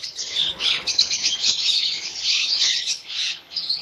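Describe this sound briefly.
A flock of caged small parrots, budgerigars and peach-faced lovebirds, chattering and chirping continuously in high, busy calls, with a few brief breaks.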